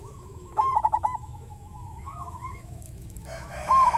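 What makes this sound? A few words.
zebra dove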